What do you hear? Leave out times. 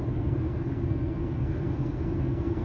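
Steady low rumble of a moving car, road and tyre noise with no distinct events.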